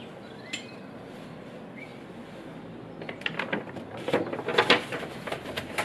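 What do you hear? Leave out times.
Large sketchbook paper pages being turned and smoothed flat by hand: rustling and crackling in four bursts spread through, with a few faint bird chirps in the background.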